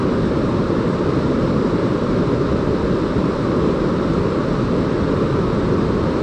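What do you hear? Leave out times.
River current rushing steadily, an even wash of moving water at a constant level.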